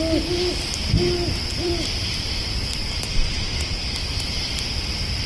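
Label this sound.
owl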